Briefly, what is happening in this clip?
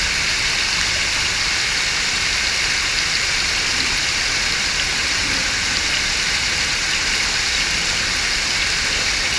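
Tall, narrow waterfall: falling and splashing water making a steady, even hiss.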